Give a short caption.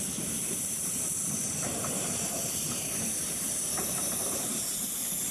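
Narrow-gauge forest railway train rolling past at close range, carriages clattering loudly over the rails.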